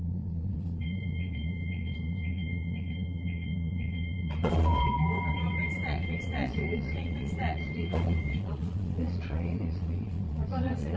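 Door warning beeps of a British Rail Class 387 Electrostar electric train, a two-tone beep pulsing about twice a second, then a sudden loud burst of noise about four seconds in as the doors work, with the tone held steady for a few seconds after. Under it the steady hum of the train standing at the platform, and voices in the second half.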